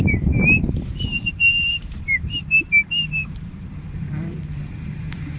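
A run of about a dozen short, clear whistled notes, some held and some gliding down in pitch, over a low rumble that fades after the first second or so.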